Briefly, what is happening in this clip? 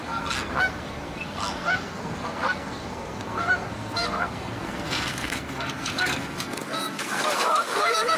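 A flock of Canada geese honking.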